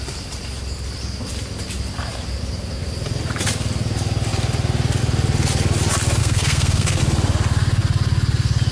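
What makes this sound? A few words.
insect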